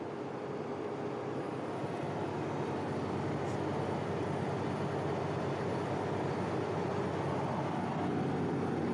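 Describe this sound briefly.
The Cummins QSX15 six-cylinder diesel of a John Deere 9620R running steadily under load at about 1880 rpm, pulling a 60 ft anhydrous toolbar.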